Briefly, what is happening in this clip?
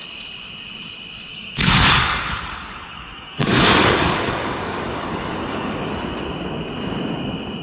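5-inch aerial canister shells going off.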